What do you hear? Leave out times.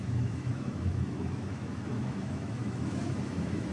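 City road traffic as a steady low rumble, with no single vehicle standing out.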